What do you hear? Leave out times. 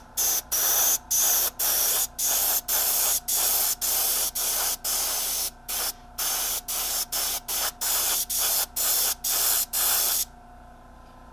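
Gravity-feed airbrush spraying paint in short, rapid hissing bursts as the trigger is pulsed on and off.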